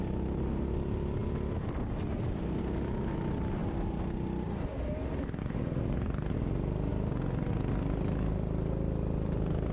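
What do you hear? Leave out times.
Racing kart engine heard onboard, its pitch repeatedly rising as it revs up and falling away as it slows, over a constant noisy rush.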